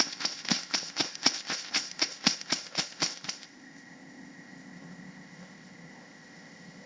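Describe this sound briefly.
Rifle shots.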